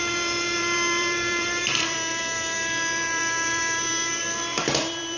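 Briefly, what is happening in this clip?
Henry desk vacuum's small electric motor running with a steady high whine while it sucks up tiny debris.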